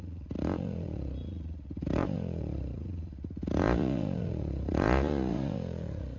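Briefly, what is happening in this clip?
Hero XPulse 200's single-cylinder engine running through an aftermarket Akrapovic slip-on exhaust. It idles and is revved again and again with short throttle blips, each dropping back to idle.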